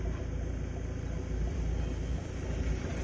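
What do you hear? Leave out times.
Engine noise by a roadside.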